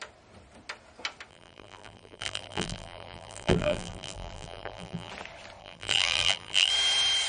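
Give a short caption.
Cordless drill running into a wooden roost branch.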